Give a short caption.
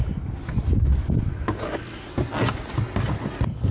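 Hard plastic trim cover in a car's cargo area being handled and pressed into place over the jack compartment: irregular clicks, knocks and rustling.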